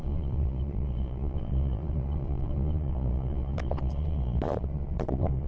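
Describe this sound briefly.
Steady road and engine noise inside the cabin of a 2015 Chevrolet Malibu cruising at about 62 mph.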